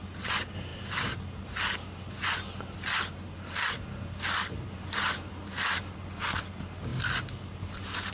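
A slicker brush with fine, densely packed wire pins raked through a cat's fur in short, even strokes, about three every two seconds, each a brief scratchy rasp.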